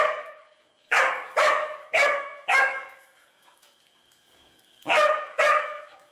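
A dog barking at a turtle: nine short, sharp barks in three bursts, three, then four, then two after a pause of about two seconds.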